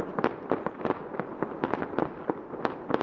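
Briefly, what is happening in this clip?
Fireworks display.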